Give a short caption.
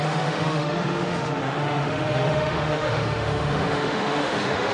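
A field of dirt-track race cars running laps, several engines revving and easing off together as they race around the oval.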